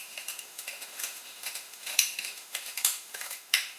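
Small hard-plastic clicks and light clatter from handling a small clear plastic box of spiral hair ties, irregular, several a second, sharper in the second half.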